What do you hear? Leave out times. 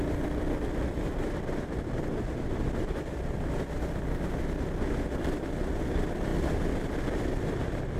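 Royal Enfield Hunter 350's single-cylinder engine running steadily at road speed, heard from the rider's seat together with the rush of wind on the microphone.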